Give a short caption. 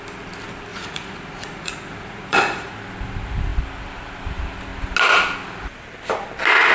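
Pincers levering old nails out of a wooden table-frame joint: about seven drawn-out creaking squeaks as the nails work loose from the wood.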